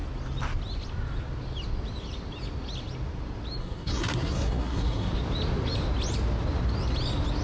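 Birds chirping: many short, high calls overlapping, over a steady low rumble of background noise that grows louder about three and a half seconds in.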